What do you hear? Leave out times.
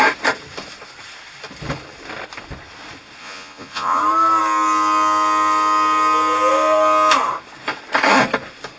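Scattered clicks, knocks and rustles of a pilot's headset and its intercom plug being handled close to the microphone in a small aircraft cockpit, with the engine not yet started.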